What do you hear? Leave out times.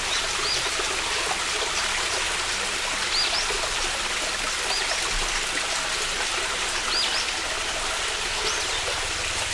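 Steady sound of water.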